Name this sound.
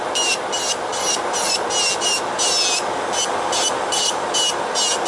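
nail drill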